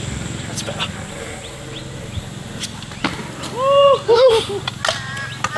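Stunt scooter's 120 mm hollow-core wheels rolling on a concrete skatepark bowl, a steady rumble that fades as the rider moves away. A few short rising-and-falling cries come about three and a half to four and a half seconds in, followed by a single sharp clack.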